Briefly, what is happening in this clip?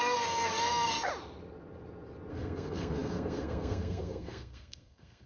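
Power grinder working fiberglass.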